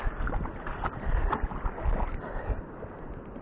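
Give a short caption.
Wind buffeting the microphone in repeated gusts over the steady rush of river water, with a few sharp clicks and knocks.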